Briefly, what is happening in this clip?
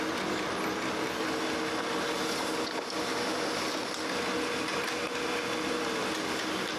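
Brother laser printer running through print cycles.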